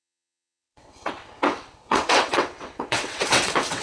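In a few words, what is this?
chip bag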